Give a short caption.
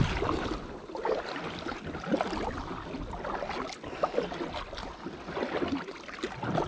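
Water sloshing and splashing close to the microphone, with many small, irregular knocks and splashes.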